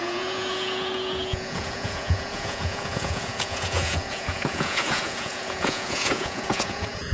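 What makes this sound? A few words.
vacuum cleaner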